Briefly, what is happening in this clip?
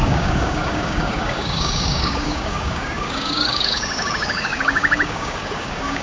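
Outdoor wildlife ambience of animal calls: high chirps, whistled calls and buzzy trills.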